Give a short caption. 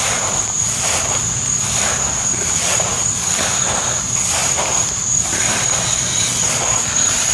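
Footsteps of sneakers on thick, short-cut Bermuda grass.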